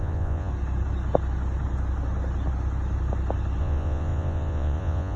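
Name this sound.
truck engine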